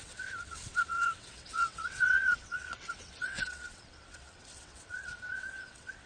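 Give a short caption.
A person whistling a wavering tune in short notes with small slides in pitch, with a few light clicks and rustles now and then.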